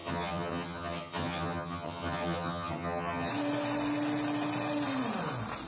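Countertop blender crushing ice cubes in lemon-and-orange juice: the motor is pulsed in short bursts about once a second, each winding down in pitch, then run for about three seconds at a steady whine before winding down and stopping near the end.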